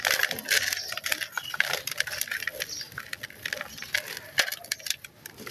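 Dry sand-cement block crunching and crumbling in bare hands as it is broken apart and the chunks crushed into grit: dense, gritty crackling that comes in bursts.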